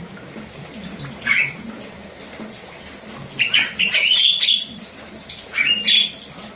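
Caged Javan mynas (jalak kebo) calling: a short harsh call about one and a half seconds in, a loud stretch of rapid chattering in the middle, then more squawky calls that sweep down in pitch near the end.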